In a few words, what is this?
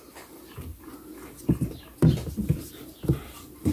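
ratchet wrench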